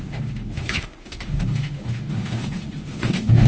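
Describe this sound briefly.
Domestic pigeons cooing in a loft, in three low spells.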